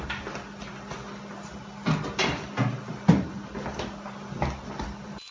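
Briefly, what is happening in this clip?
Scattered knocks, bumps and rustles from hands working the vinyl convertible top and its rear window into place on the top frame, over a steady low hum.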